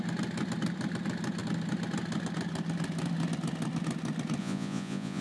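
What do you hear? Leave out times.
1939 Harley-Davidson Knucklehead's overhead-valve V-twin engine idling steadily after a valve replacement.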